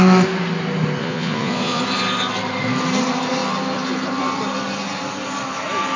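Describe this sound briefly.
Two-stroke SAAB race car engines running at speed.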